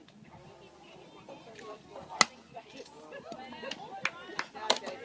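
A baseball bat hitting the ball: one sharp crack about two and a half seconds in, the loudest sound, followed by several lighter clicks and faint spectator voices.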